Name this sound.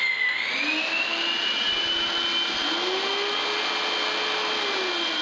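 shop vac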